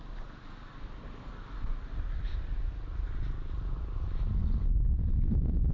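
Strong wind buffeting the microphone: a loud, low rumble that gets louder about four and a half seconds in.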